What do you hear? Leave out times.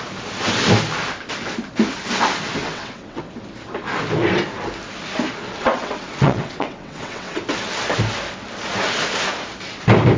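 Clear plastic bag crinkling and rustling in irregular bursts as it is pulled off an electric pressure washer and the unit is handled.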